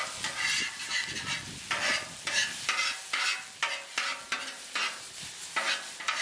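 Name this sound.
spatula on griddle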